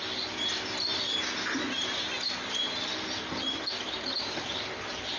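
Small aviary finches chirping: many short, high calls scattered through, several a second, from a mixed flock that includes Gouldian finches and Java sparrows.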